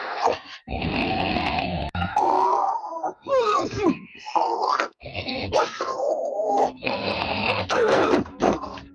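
A man groaning, grunting and wailing in long, strained bursts, some hoarse and some rising and falling in pitch, as if in pain.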